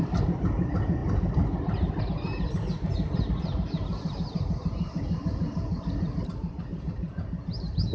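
Alco diesel locomotive's V16 engine running with a fast, low throb, slowly fading as it pulls away. A bird chirps a few times near the end.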